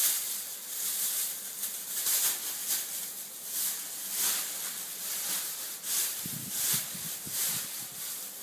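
Scottish fold cat chewing fresh green vegetable stalks, with crisp crunching bites about twice a second. A few low thumps come about two-thirds of the way in.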